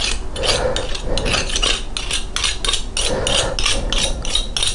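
Quick, uneven rubbing and scraping strokes: a thin metal blade being wiped and scraped clean by hand with a scrap of paper or tissue.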